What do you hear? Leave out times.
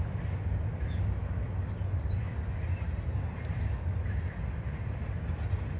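Steady rumble of a double-stack intermodal freight train's cars rolling past at a distance, with bird chirps here and there.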